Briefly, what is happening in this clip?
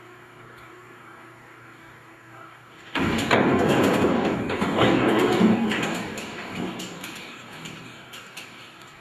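Large plywood-panel Jacob's ladder flipping over.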